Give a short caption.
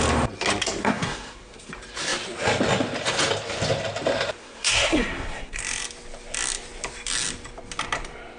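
Hand tools working on a BMW engine's underside: ratchet clicking, metal clinks and scrapes on the bolts and oil pan as the pan is taken off to reach the rod bearings.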